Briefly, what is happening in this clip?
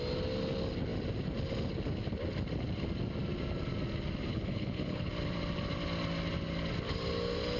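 Aprilia Tuono V4R's V4 engine under way, heard through a steady loud rush of wind and road noise.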